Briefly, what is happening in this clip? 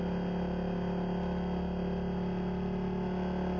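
Blade 400 electric RC helicopter in flight, heard from a camera slung beneath its landing gear: a loud, steady drone of its motor, gears and main rotor, holding one pitch.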